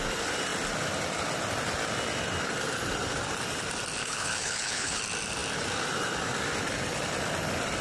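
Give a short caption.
Battery-powered EGO Power+ Multi-Tool with its hedge trimmer attachment running.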